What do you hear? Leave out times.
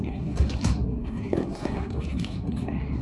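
Hands rummaging among small items inside a handbag.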